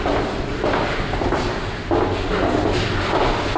stolzembourg, old copper mine, drift walk
Walking on wooden planks and then inside the tunnel water again. The Voice of a
student who leads us through the drift.
Stolzemburg, alte Kupfermine, Weg
Gehen auf hölzernen Planken und dann im Tunnel wieder Wasser. Die Stimme eines Studenten, der uns führt im resonierenden Hall des Tunnels.
Stolzembourg, ancienne mine de cuivre, promenade dans la galerie
En marche sur des planches de bois puis à l’intérieur du tunnel, on entend à nouveau de l’eau. La voix d’un étudiant qui nous guide à travers la galerie.
Project - Klangraum Our - topographic field recordings, sound objects and social ambiences